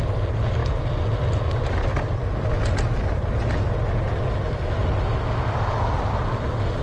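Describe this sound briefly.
Steady wind rumble on the microphone and road noise from a moving bicycle.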